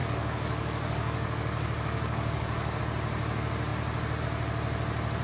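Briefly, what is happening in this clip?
Power unit of a scrap car shell baler running steadily, a constant low drone with no change in speed, while the operator works its hydraulic grab arm.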